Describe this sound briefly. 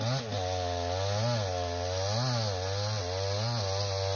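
Two-stroke chainsaw cutting through the limbs of a fallen tree.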